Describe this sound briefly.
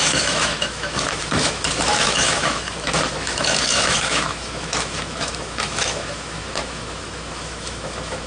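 Wire whisk folding meringue into thick chocolate batter in a glass bowl: the wires clink and scrape against the glass in many light knocks.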